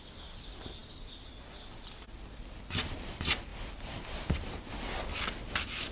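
Stick of soft pastel scraping across a textured painting surface in a series of short, scratchy strokes, starting about halfway through.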